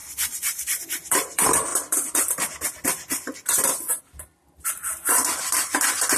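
Boiled potato being grated on a stainless-steel hand grater over a steel bowl: quick rhythmic rasping strokes, several a second, with a short pause about three and a half seconds in before more strokes.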